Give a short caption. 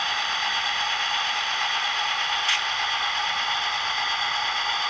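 Model diesel locomotive sound decoder (Soundtraxx Tsunami) playing a steady diesel engine sound through a small onboard speaker, thin with little bass, while the model runs on its track.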